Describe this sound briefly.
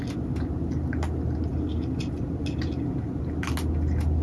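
A cat crunching dry kibble from a bowl: irregular crisp crunches.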